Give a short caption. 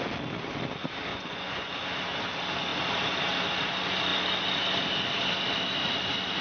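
Motor vehicle engine running steadily under a rushing noise.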